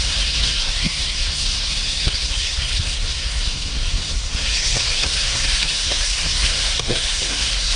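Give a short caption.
Tomatoes going into hot oil and fried garlic in a pan.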